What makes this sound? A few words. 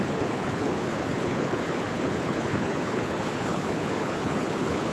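floodwater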